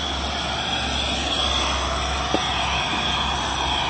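Steady rushing hiss of steam from a running wood-fired fire-tube steam boiler under pressure, with one small click about two and a half seconds in.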